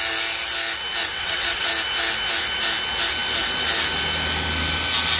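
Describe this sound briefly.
Hand grinder with a sanding disc grinding the cutting edge of a brush cutter blade.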